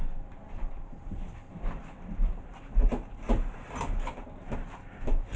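Irregular rubbing, scraping and knocking on cardboard, with low thumps close to the microphone, as a cat shifts about in a cardboard box right against the camera.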